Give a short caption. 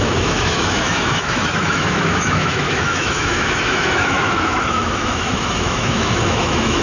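A freight train of tank wagons hauled by a DB class 185 electric locomotive rolls past close by. The wheels on the rails make a steady rumble and clatter.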